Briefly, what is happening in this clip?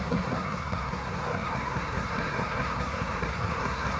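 A 6.2-litre Detroit V8 diesel in a 1990 Chevy pickup running just after it starts.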